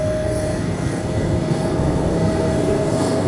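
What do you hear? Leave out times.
Airbus A350-900 jet engines running, loud, with a whine that falls slowly in pitch.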